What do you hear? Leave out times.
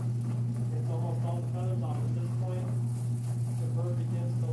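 Drum-type chicken feather plucker running: its electric motor and belt drive give a steady hum while the spinning drum strips feathers from a scalded bird held against it.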